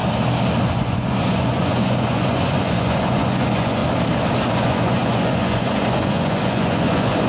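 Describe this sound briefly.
Case IH Axial-Flow 5088 combine harvester running steadily while harvesting maize, a constant engine and machinery hum mixed with the dense noise of corn stalks being drawn into the corn header.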